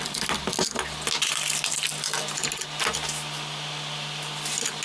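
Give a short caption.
Scattered small metallic clicks and clinks of a Veritas router plane being handled while its cutter is changed: the steel iron and its clamp and brass adjuster knocking against the plane body as the iron is loosened, taken out and another fitted.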